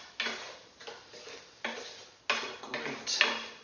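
Wooden spoon stirring diced tomatoes in a frying pan, scraping across the pan in about eight quick strokes, roughly two a second.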